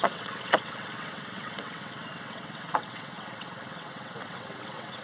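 A wooden boat on a river while a fishing net is handled over its side: a steady wash of water and wind, with three sharp knocks, two close together near the start and one about three seconds in.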